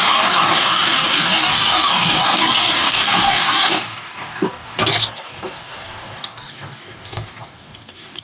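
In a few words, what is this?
water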